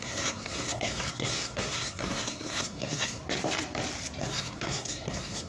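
Spoon scraping and knocking against a plastic bowl while stirring a damp, crumbly pellet bait mix, in uneven strokes about two or three a second.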